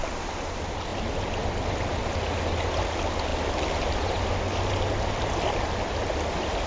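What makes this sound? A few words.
outdoor ambience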